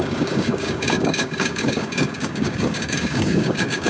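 Wind buffeting the microphone aboard a small boat, over the boat's running motor; a faint steady whine joins about a second in.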